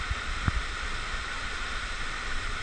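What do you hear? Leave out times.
Steady rush of a waterfall pouring into a rock pool, with a few short low thumps through it.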